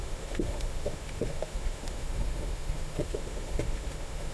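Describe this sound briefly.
Underwater sound heard through a submerged camera in shallow water.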